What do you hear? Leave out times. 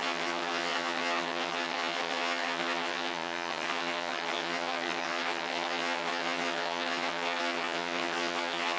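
Waterfall: a steady, unbroken rush of falling and churning water.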